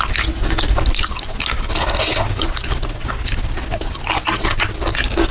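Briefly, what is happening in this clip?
Close-miked chewing and wet mouth sounds of a person eating by hand.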